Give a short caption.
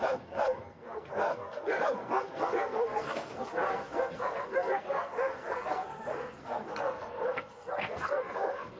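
Many dogs barking together in a shelter's kennel yard.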